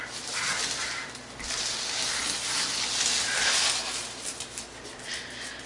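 Dogs, a beagle and a small shaggy terrier-type dog, making rough, breathy noises that come and go in short spells.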